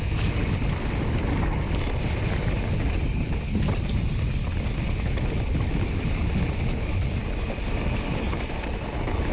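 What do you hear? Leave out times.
Steady rushing noise of a mountain bike in motion on a trail: wind buffeting the microphone, with tyre roll and light rattling of the bike.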